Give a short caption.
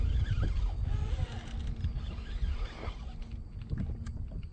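Wind rumbling on the microphone over water noise around a fishing kayak.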